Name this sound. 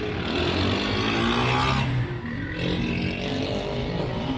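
vehicle engine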